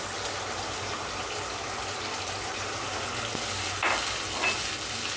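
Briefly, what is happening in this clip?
Tomato puree cooking down in hot oil in a kadai, sizzling steadily as it thickens, with stirring.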